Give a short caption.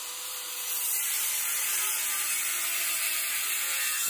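Angle grinder cutting a square steel tube.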